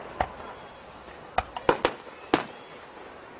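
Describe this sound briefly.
Aerial firework shells bursting.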